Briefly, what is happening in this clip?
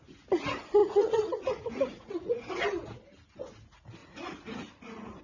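Pomeranian puppies yipping and whimpering in play.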